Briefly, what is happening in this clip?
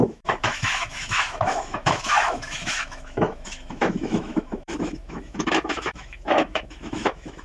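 Wooden table frame and drawer parts knocked, tapped and set down on a wooden workbench.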